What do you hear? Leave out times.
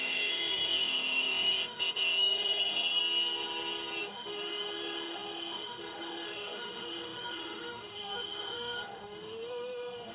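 Many car horns honking together in long, overlapping held blasts as a line of cars drives past.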